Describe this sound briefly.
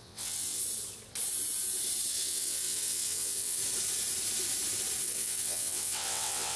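Decapped LS fuel injectors held wide open on a flow-test rig, spraying fuel into plastic cups with a steady hiss while an electric fuel pump feeds the rails.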